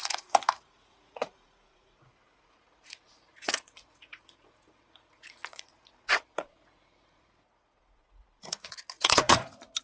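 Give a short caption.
A car tyre rolling over and crushing small objects one after another: several sharp cracks and crunches, including a squashing burst as a bowl of water beads is flattened.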